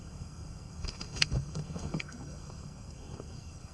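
A short burst of splashing and sharp knocks about one and a half seconds in as a pickerel is lowered in a lip grip into the water beside a kayak for release, over a steady low rumble.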